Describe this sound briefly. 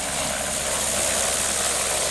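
Helicopter running steadily and close by: a constant low drone of rotor and engine with a thin high whine above it, unchanging in pitch throughout.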